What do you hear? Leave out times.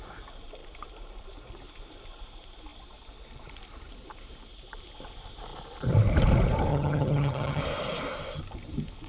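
Scuba diver breathing underwater through a regulator.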